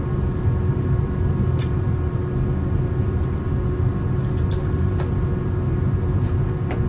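Steady low hum with a few faint, brief clicks scattered through it.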